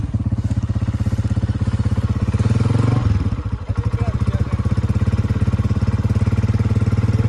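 Honda CG125's single-cylinder four-stroke engine idling with an even exhaust beat, rising briefly in revs about two and a half seconds in and dropping back to idle.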